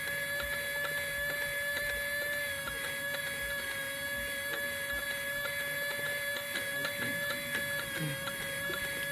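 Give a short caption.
Miniature DC gear motor, powered by a 9-volt battery, running steadily with a constant whine as it turns a string pulley. A few light clicks sound over the whine.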